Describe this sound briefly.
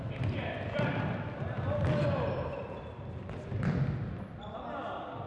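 A futsal ball being kicked and bouncing on a wooden sports-hall floor, sharp irregular impacts that ring in the large hall, under voices talking and calling throughout.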